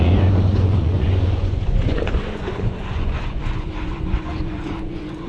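Outboard motor running on a moving boat, with water rushing past the hull and wind on the microphone. The engine's low drone is strong at first and drops off about two seconds in, leaving the water and wind noise with a fainter steady hum.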